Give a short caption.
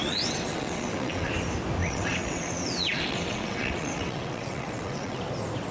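Outdoor ambience.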